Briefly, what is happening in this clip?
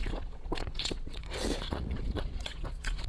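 Close-up mouth sounds of a person eating noodle soup: many short wet chewing clicks.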